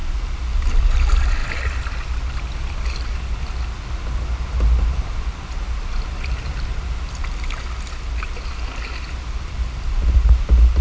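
Kayak paddle strokes, the blades dipping, splashing and dripping water, loudest about half a second in and again in the second half. Under them runs a steady low rumble on the camera's microphone.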